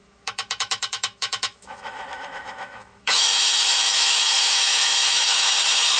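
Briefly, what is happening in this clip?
Milling machine end mill cutting through a pattern-welded Damascus steel ring blank to size its hole.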